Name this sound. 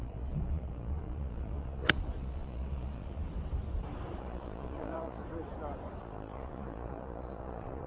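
golf club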